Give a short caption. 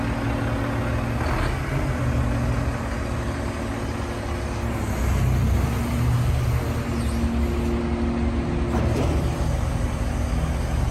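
Mack MRU613 garbage truck's diesel engine idling steadily.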